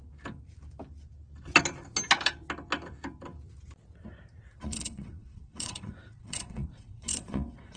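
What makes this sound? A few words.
ratchet wrench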